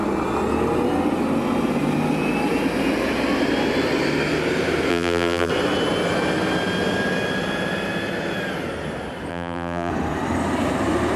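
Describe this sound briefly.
City transit buses running and pulling away, the engine drone steady.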